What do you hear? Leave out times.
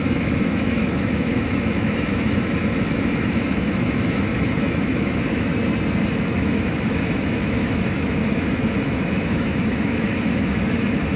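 Airbus A330neo's twin Rolls-Royce Trent 7000 turbofans heard from the ground as the airliner passes overhead.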